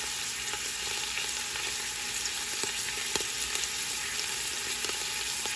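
Beef bottom round roast searing in hot oil in a stockpot to brown its sides: a steady sizzle with scattered small pops, one sharper about halfway through.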